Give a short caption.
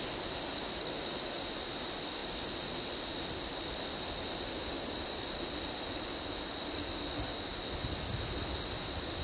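Steady insect chorus: a continuous high-pitched trill with a fainter, lower whine, over a low rumble.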